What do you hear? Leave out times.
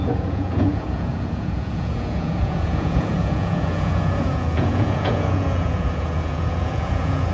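Komatsu PC150-5 hydraulic excavator working: its diesel engine runs steadily under load while the hydraulic whine rises and falls as the arm and bucket move.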